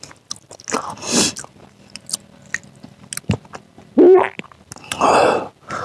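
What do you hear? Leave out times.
Close-up eating with the bare hand: wet smacking and chewing of rice, chicken and egg curry, with squelching as fingers mash rice into the gravy.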